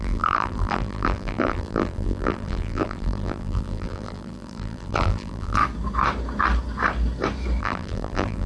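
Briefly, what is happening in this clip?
Close-up crunching of a lump of white edible clay being bitten and chewed.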